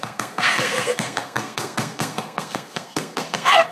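A toddler's shoes tapping and stamping on a tile floor in a quick, even run of about five taps a second as she dances, with a brief high squeal near the end, the loudest moment.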